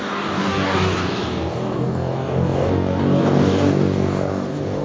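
Road vehicle going by in the street: a rushing noise at first, then a steady engine hum that swells a little about three to four seconds in.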